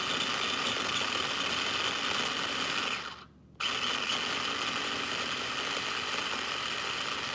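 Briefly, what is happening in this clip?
Small electric food chopper running in pulses as its blade chops tomatoes and peppers into a purée.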